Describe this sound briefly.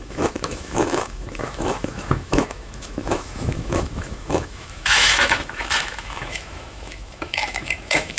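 People biting into and chewing crisp puffed snacks close to the microphone: irregular loud crunches.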